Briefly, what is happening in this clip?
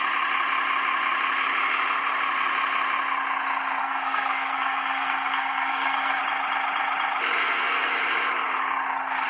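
RC truck's simulated diesel engine sound from its onboard sound unit, running steadily.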